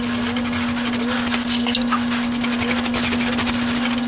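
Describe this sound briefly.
Dauber brushing purple layout dye across a steel plate: a soft, irregular scratchy scrubbing with small clicks, over a steady low hum.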